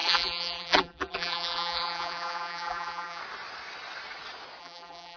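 A front door clattering: a couple of sharp knocks about half a second in, followed by a steady hiss that slowly fades.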